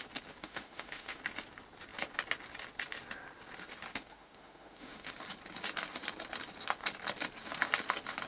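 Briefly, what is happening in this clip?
A gerbil gnawing lined notebook paper with its front teeth: fast, crisp crunchy clicks of paper being bitten and torn, broken by a few brief pauses.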